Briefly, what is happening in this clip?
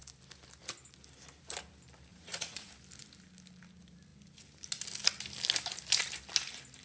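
Hands squeezing, kneading and pressing glossy slime full of small beads and short plastic straw pieces, giving a dense run of sticky clicks, pops and crackles.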